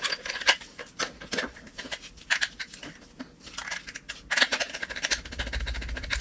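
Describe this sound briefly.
Light clicks and scratches of an action-camera mount being handled and fitted by hand.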